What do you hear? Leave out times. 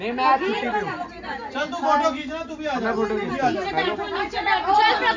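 Several people talking over one another, adults and children, in a room.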